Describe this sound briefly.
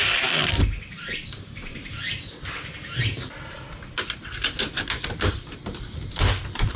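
Fitting an electrical wall outlet into a wooden bed frame.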